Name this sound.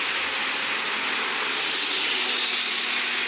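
jet engine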